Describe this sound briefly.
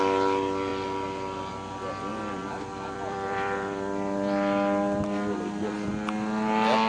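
Radio-controlled aerobatic model plane's engine and propeller running in flight, a steady pitched drone.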